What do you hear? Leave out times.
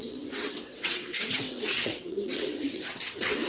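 Pigeons cooing, a steady run of low, repeated coos, with scattered rustles and clicks over them.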